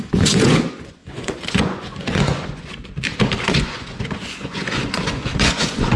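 Cardboard shipping box being torn open by hand: repeated ripping and crackling of cardboard flaps, with a few thumps as the box is handled on a wooden floor.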